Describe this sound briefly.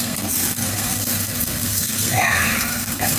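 Cornstarch-dusted carp roe deep-frying in hot oil in a wok: a steady crackling sizzle full of little pops.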